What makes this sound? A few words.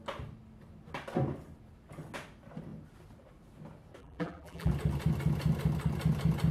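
sewing machine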